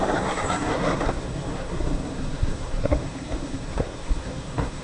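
A steady low hum made of a few evenly spaced pitches, sinking slightly, with three sharp clicks in the second half.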